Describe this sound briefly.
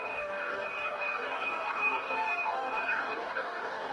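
HO scale model diesel switcher with a DCC sound decoder, its diesel engine sound playing through the locomotive's small speaker as it moves slowly along the track.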